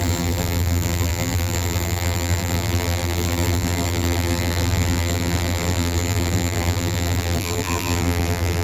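Tattoo machine buzzing steadily as it inks a tattoo into skin, with a few light clicks about seven and a half seconds in.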